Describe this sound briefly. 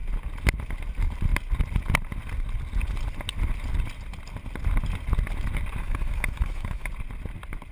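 Mountain bike riding down a rough, rocky singletrack: a constant low rumble of wind on the microphone and tyres on dirt, with many sharp clicks and rattles as the bike jolts over rocks.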